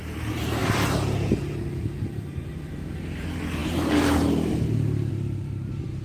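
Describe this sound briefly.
Two motor vehicles passing by one after the other, each engine and tyre sound swelling and fading.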